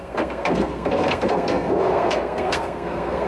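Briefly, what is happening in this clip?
Assembly-line workshop noise: a quick run of sharp clicks and clanks of parts and tools being handled.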